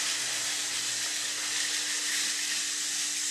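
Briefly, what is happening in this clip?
Battery-powered Plarail toy train, a Hitachi E653 series model, running on plastic track: the steady whir of its small motor and gearbox with the hiss of wheels on the rails, over a steady low hum.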